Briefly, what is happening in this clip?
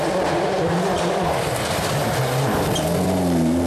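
Ford Focus WRC rally car's turbocharged four-cylinder engine at full effort, its pitch rising and falling through gear changes as it slides through mud, with scattered sharp cracks.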